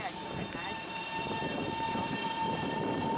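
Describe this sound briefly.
TRA EMU700 electric multiple unit pulling out of the platform.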